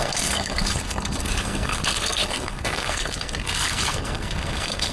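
Loose stones and pottery and glass shards clinking and crunching irregularly, as someone kneels and moves about on a rocky foreshore littered with debris.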